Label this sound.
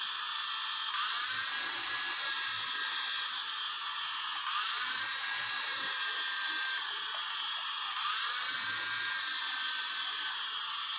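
RC helicopter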